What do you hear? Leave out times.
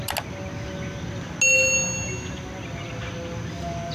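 A quick double click.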